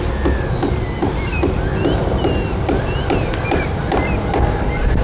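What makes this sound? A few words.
clicks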